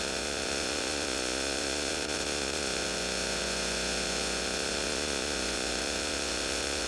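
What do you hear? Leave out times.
Steady electrical mains hum, a buzz with many even overtones, holding at one pitch and level.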